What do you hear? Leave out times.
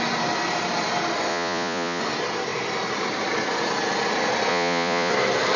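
Model railway locomotive, a BR blue Class 50 diesel model, running round the layout with its coaches: a steady whir of the small electric motor and wheels rolling on the track.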